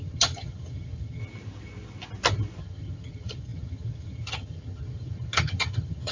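Computer keyboard keys tapped slowly and faintly: a few single keystrokes spread apart, then a short run of taps near the end, the last one the loudest.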